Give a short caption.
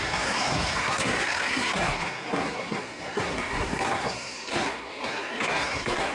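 Small RC banger cars racing on a carpet track: a motor whine with repeated sharp knocks as the cars hit the barriers and each other.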